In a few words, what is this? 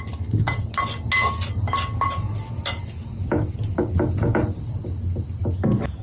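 cookware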